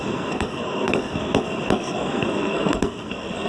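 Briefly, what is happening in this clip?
Fireworks display.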